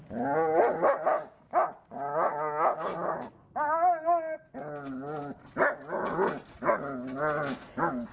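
German Shepherd dog vocalizing excitedly in a long run of short, wavering grumbles and barks, with a higher drawn-out whine about four seconds in.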